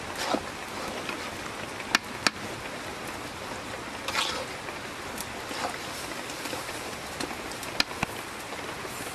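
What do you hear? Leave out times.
Hilsa fish and taro-leaf curry simmering and sizzling in a wok over a wood fire: a steady hiss with scattered sharp clicks and pops.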